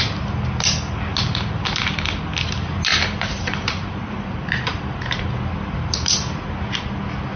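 Plastic building bricks clicking and knocking as they are handled and snapped together: about ten scattered sharp clicks, the loudest about three seconds in, over a steady low hum.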